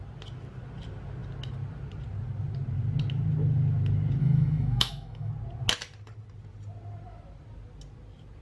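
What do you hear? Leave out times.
Small plastic clicks, scrapes and snaps from a wired computer mouse being taken apart with a screwdriver and a flat prying tool, with several sharper snaps.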